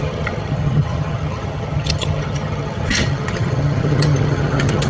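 Plastic parts of a Transformers Studio Series 86 Optimus Prime figure clicking and tapping as its waist and torso panels are pushed into place. A few soft clicks, the sharpest about three seconds in.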